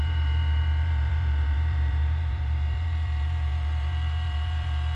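Valve refacing machine running steadily as its stone grinds a fresh 45-degree face on a valve: a strong low hum with several steady whining tones above it.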